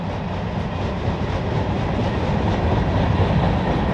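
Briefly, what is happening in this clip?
Norfolk Southern freight train rolling past, a steady rumble of cars with faint repeated clicking of wheels over the rail joints.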